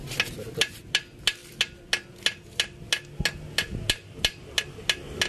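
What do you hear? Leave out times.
Ball-peen hammer tapping steel on steel around the rim of a cylinder liner in an Isuzu 4BC2 diesel engine block.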